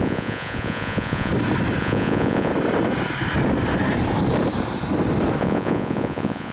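Steady highway traffic noise: tyres and diesel engines of semi-trucks and cars approaching, with some wind noise on the microphone.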